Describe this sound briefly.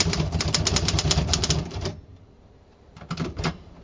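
A worn 1950s Royal HH manual typewriter being typed on.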